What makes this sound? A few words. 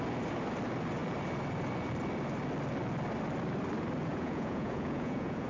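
aircraft engine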